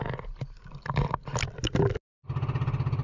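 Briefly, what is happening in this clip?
Irregular knocks and clatter.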